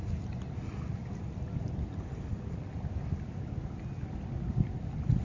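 Wind buffeting a phone's microphone on a calm seashore: a steady low rumble with no distinct events.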